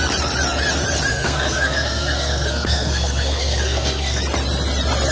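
Electric motor and drivetrain of a scale RC Land Rover Defender D90 crawler whining as it drives over gravel, the whine wavering up and down in pitch with the throttle, over a steady low rumble. A couple of sharp clicks sound about three and four and a half seconds in.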